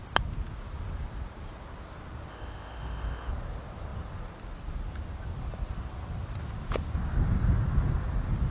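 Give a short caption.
Wind buffeting the camera microphone, a low rumble that swells and fades, with three short sharp clicks spread through it.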